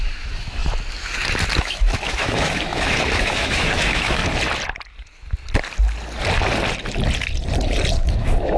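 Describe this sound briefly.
Water rushing and sloshing through an enclosed plastic water slide as a rider slides down it, with a few knocks.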